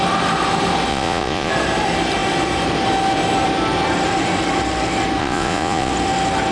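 Nisshinbo HTP-1000 CNC turret punch press running a cycle: a steady machine hum with a constant whine as the carriage shuttles the sheet, with no distinct punch strikes.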